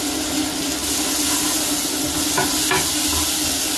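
Sliced onions sizzling as they fry and caramelise in oil and butter in a pan, stirred with a wooden spoon, over a steady hum. A little under three seconds in come two sharp knocks, the second louder.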